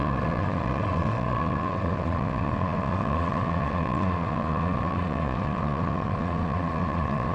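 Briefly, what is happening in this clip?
Tugboat's diesel engine droning steadily as it pushes a barge, with a hum that holds the same pitch throughout.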